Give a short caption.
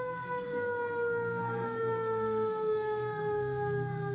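Fire engine's engine running as it pulls out of the station.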